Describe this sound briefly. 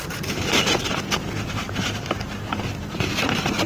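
Folded paper of a pinwheel rustling and crinkling as it is handled, with scattered small crackles.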